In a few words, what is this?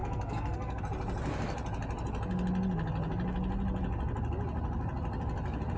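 boat engine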